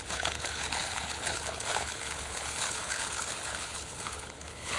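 Plastic bag of 4 mm fishery pellets crinkling as the hard pellets are poured out, with many small ticks of pellets falling into a tub.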